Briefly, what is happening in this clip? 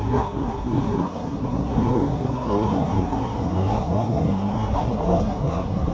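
Off-road racing motorcycles revving and passing on a dirt trail, several engines overlapping, their pitch rising and falling as riders work the throttle.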